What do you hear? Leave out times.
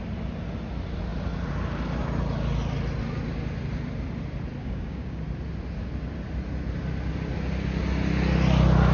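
Road traffic: a steady low engine rumble.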